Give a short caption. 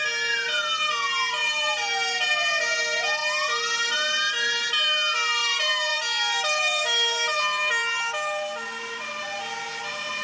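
Fire engine on an emergency run.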